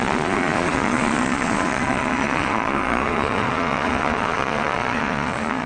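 A motor vehicle's engine running steadily, its pitch rising a little about halfway through.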